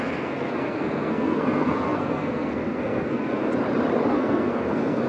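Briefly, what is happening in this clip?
City street traffic.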